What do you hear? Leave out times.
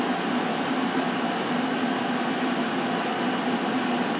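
Steady whooshing noise of a running appliance, with a low hum underneath and no change in level.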